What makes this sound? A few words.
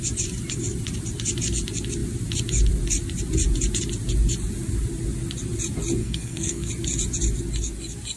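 fountain pen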